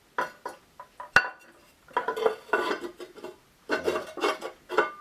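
Ceramic pet fountain parts knocking and clinking together as the glazed top is fitted back onto the bowl: a series of light knocks and scrapes of ceramic on ceramic. The sharpest knock comes about a second in, and there is a brief ring near the end.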